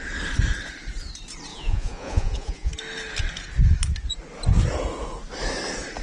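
A climber breathing hard while moving on the rock, with rustling of clothing and gear and a few low bumps against the helmet-mounted microphone.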